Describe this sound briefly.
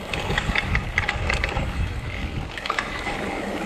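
Mountain bike riding fast down a dry dirt singletrack: knobby tyres crunching over loose dirt and ruts, the frame and front suspension fork clattering over bumps, with wind buffeting the microphone.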